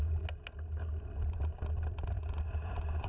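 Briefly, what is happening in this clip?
Mountain bike rolling fast down dirt singletrack, heard from the handlebars: a loud, steady low rumble of wind on the microphone and tyres on dirt, with frequent rattles and clicks from the bike jolting over bumps.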